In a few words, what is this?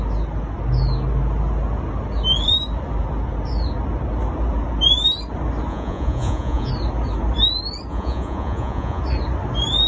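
magpie-robin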